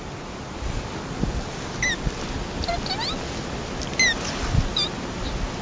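Young Munchkin Manx kitten giving a series of short, high-pitched mews, about five of them, starting about one and a half seconds in; one rises in pitch.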